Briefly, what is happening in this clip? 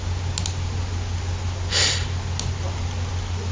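Sparse clicks from a computer mouse and keyboard while a ladder-logic program is edited: single clicks and short runs of several in quick succession, over a steady low electrical hum.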